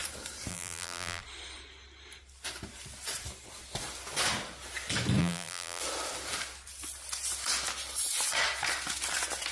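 Handling noises: scattered clicks and rustles, one dull thump a little past halfway, then the crinkling and clicking of a tire plug kit's plastic-and-card packaging being opened near the end.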